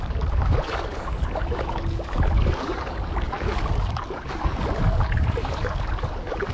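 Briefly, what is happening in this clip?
Water splashing and sloshing against a kayak on the move, with a steady low wind rumble on the microphone.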